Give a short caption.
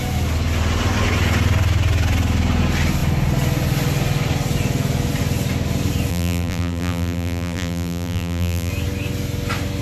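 An engine running.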